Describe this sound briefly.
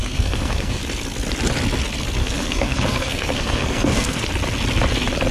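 Mountain bike riding over a rough trail: tyres rolling on dirt and stones, with frequent clicks and rattles from the bike over a continuous low rumble of wind buffeting the microphone.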